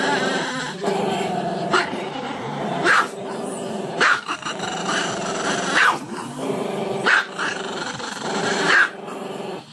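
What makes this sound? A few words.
dog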